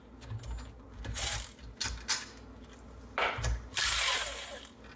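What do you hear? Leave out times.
Cordless drill-driver running in several short bursts as it spins bolts out of a small Briggs & Stratton engine, with sharp clicks and clinks of metal between the bursts.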